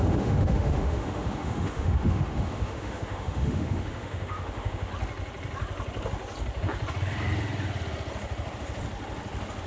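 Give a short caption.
Wind buffeting the microphone of a moving vehicle, over a low rumble of road noise.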